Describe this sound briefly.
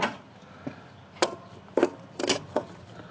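Pliers clicking and tapping against the metal throttle body as they are set on the fuel injector's retainer screws: several short, sharp metallic clicks.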